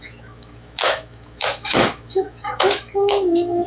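Fluffy slime made with shaving foam, kneaded and stretched by hand, giving a string of sharp pops and clicks as it is pressed and pulled. The loudest pop comes a little past one and a half seconds in.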